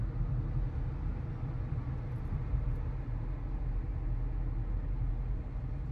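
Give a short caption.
Car driving.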